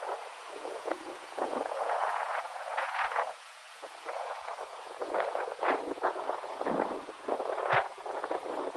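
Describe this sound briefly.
Wind gusting across the microphone outdoors, with rustling handling noise, coming and going unevenly.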